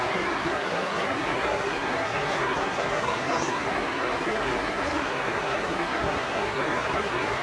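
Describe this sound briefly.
Fast mountain stream rushing steadily over rocks in whitewater rapids.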